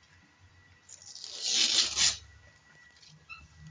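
Gift wrapping paper being ripped off a box: a quiet start, then one long tearing rip of about a second beginning a second in, followed by faint rustling.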